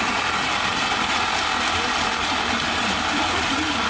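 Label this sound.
power saw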